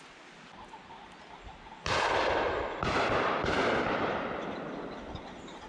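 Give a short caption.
Shotgun shots at driven pheasants.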